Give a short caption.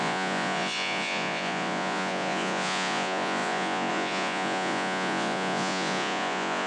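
Steady din of metal-working machinery, with a few sharp metallic knocks as aluminium pressure-cooker lids are worked in a power press.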